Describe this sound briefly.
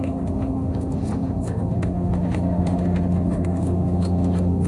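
Two goats chewing and crunching pelleted grain feed from a bowl: a close, continuous run of small crunches and clicks over a steady low hum.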